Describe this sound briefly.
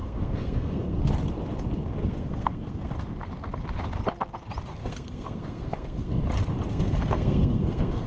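Wind buffeting a helmet-mounted camera's microphone as a mountain bike rolls fast down a dirt and rock trail. Tyre rumble on the trail runs underneath, with a few sharp rattles and knocks of the bike over rough ground.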